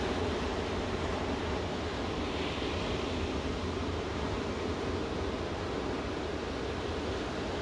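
Ocean surf: small waves breaking and washing up a sandy beach, a steady rushing noise with a deep low rumble and no distinct single crashes.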